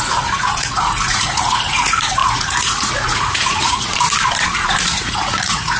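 Clear plastic sleeve crinkling and crackling as it is slid off a new smartphone, in many short irregular crackles.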